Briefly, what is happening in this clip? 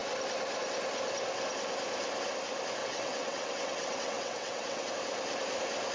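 Axminster belt sander running, its abrasive belt driven through pulleys and a V-belt by a 1/2 HP Brook Crompton motor, with a steady loud whine.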